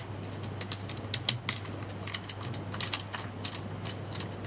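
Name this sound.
handling clicks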